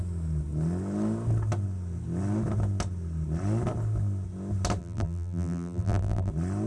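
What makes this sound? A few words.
car engine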